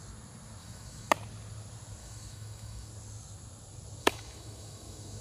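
Baseball smacking into gloves in a game of catch: two sharp pops about three seconds apart, the second a catch in a new Rawlings Rev1X glove.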